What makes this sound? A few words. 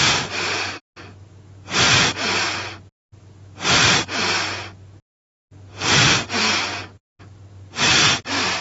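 breathing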